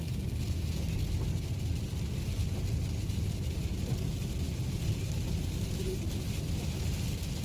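Heavy rain on a moving car's roof and windshield, heard from inside the car over a steady road rumble. It cuts off abruptly near the end.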